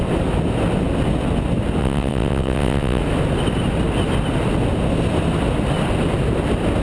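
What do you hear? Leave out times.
BMW F650GS motorcycle riding at a steady road speed: a continuous rush of wind and engine noise, with no clear engine note standing out.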